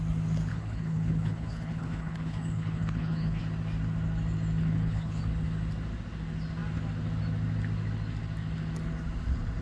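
Steady low hum of a distant engine, holding an even pitch.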